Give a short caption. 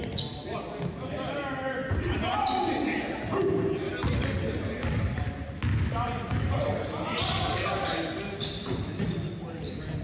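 Basketball dribbling on a hardwood gym floor, with sneakers squeaking and players calling out, echoing in a large gym.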